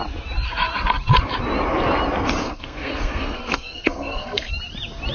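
A hooked bull shark splashing at the surface close to a small boat, with a burst of water noise about one and a half seconds in and a few sharp knocks. Birds chirp in the background.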